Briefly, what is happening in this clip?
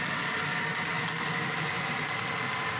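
HO scale model freight train rolling past, with a steady whine and light clicking from its wheels on the track.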